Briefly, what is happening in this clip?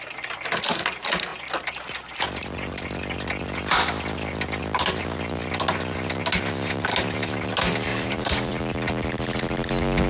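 A skateboard rolls into a metal equipment case with a knock.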